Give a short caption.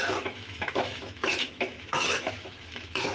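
Steel spoon stirring and tossing cooked rice in a metal kadai.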